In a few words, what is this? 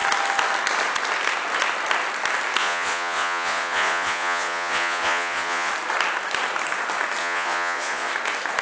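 applause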